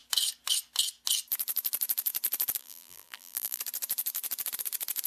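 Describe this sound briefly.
Hand scraping paint off the wooden handle of an egg beater drill.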